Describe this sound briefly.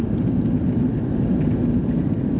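Cabin noise inside an Airbus A330-300 in flight: a loud, even rumble of engines and airflow with a steady low hum in it, unchanging throughout.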